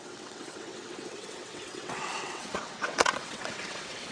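Steady outdoor background noise with footsteps on grass, and a sharp knock a little past three seconds in.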